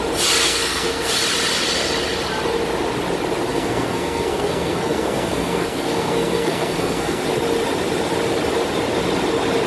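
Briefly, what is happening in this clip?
São Paulo Metro Line 1 train standing at the platform with a steady electrical hum.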